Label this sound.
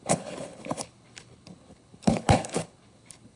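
packing tape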